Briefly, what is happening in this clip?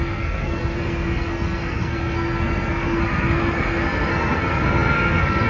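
Jet airliner flying over.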